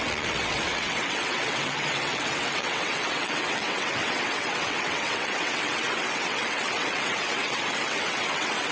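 Steady rain falling on a corrugated metal roof, an even hiss.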